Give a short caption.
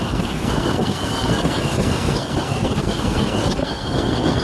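Loud road noise of a moving convoy of cars and motorcycles, mixed with voices and a continuous high wavering squeal.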